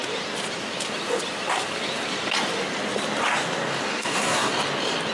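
Footsteps on pavement approaching, about five short scuffs and clicks roughly a second apart, over low outdoor street ambience.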